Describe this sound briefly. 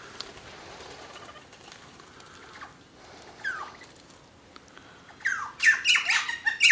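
Wild birds at a feeder.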